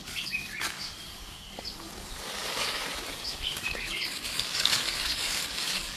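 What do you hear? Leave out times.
Small birds chirping and twittering repeatedly, with leaves rustling and brushing as someone walks through undergrowth.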